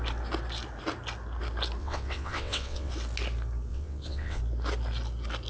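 Close-miked chewing of egg biryani rice and boiled egg, with many wet mouth clicks and smacks. Fingers squish and gather the rice on a glass plate.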